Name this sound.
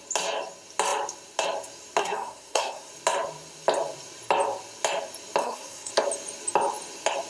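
percussion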